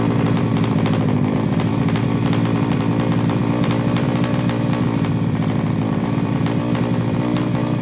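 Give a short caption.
Drag-racing motorcycle's engine running steadily at idle, its pitch holding level.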